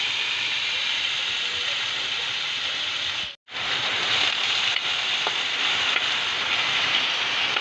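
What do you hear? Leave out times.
Garlic cloves and tomato wedges sizzling in oil in a wok over an open wood fire: a steady frying hiss.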